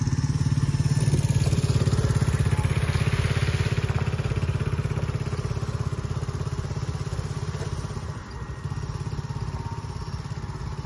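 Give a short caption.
Small 125cc four-wheeler (ATV) engine running as it is ridden.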